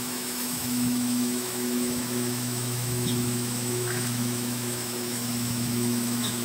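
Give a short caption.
Domestic cat purring: a faint, steady low hum with brief breaks.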